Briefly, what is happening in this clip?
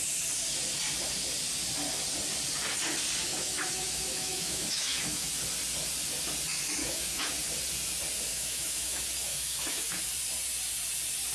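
Automatic soap filling and pump-capping machine running: a steady high hiss under a low hum, with frequent irregular clicks and clacks from the moving mechanism.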